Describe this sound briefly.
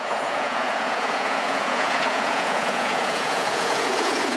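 A locomotive-hauled passenger train passing at speed.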